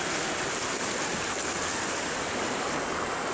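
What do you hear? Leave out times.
Steady rushing of fast-flowing floodwater pouring across a road.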